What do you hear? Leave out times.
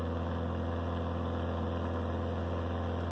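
Car engine running at a steady speed while driving, a constant hum.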